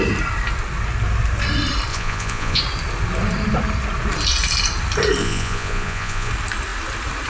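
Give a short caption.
Combro, balls of grated cassava, frying in hot oil in a wok: a steady sizzling and bubbling, with scattered sharp pops and spatters as more balls are dropped into the oil.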